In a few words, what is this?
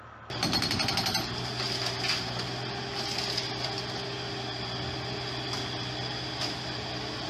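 jackhammer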